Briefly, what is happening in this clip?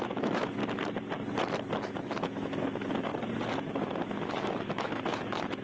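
Kawasaki Vulcan 800's V-twin engine through V&H Straight Shots pipes with the baffle plug removed, running at a steady cruising speed under way, with wind buffeting the microphone.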